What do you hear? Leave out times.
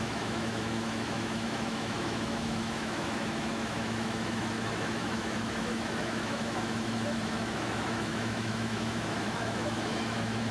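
An R160 subway car standing in the station with its doors open, giving off a loud, steady hum from its onboard equipment: a low drone with a higher tone over it, the low drone briefly dipping now and then.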